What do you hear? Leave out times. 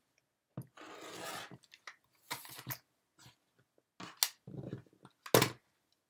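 Rotary cutter slicing through velour fabric on a cutting mat in short, crunchy strokes, with fabric being handled and shifted between cuts.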